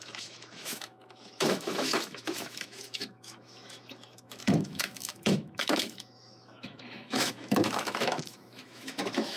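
Hammer blows breaking up demolition rubble of plaster and drywall: several sharp, unevenly spaced cracks, each followed by a crunch of breaking pieces.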